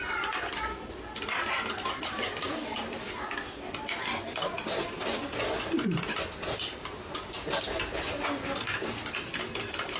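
Eating at the table: chopsticks clicking and scraping against ceramic plates as noodles are picked up and slurped, with frequent sharp clicks and a short falling tone about two-thirds of the way through.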